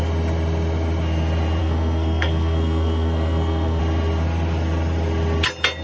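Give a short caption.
Engine idling with a steady low hum throughout.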